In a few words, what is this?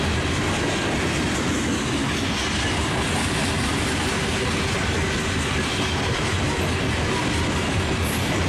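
freight train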